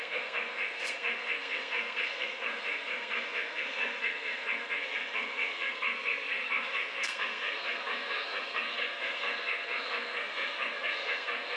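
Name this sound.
model locomotive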